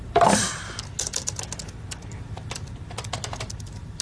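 Laptop keyboard typing: quick, irregular key clicks from about a second in until near the end. Just before the clicks there is one brief, louder sound.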